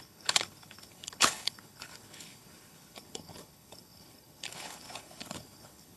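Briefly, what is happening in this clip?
A clear plastic bag cover crinkling and rustling as it is lifted off a potted cutting.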